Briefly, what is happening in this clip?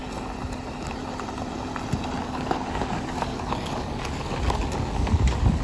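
A SsangYong Tivoli compact SUV rolling slowly along a gravel road, its tyres crunching over loose stones under a low engine rumble.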